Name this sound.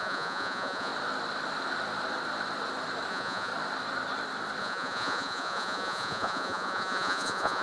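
wind and water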